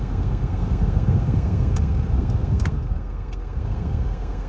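Ashok Leyland 1612 truck's diesel engine idling, heard as a steady low rumble inside the cab, with a few sharp clicks about two to three and a half seconds in.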